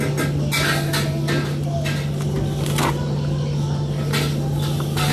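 Handling noise at a stainless-steel sink: a few sharp knocks and clicks, spread out, as yellow rubber dishwashing gloves are pulled off, over a steady low hum.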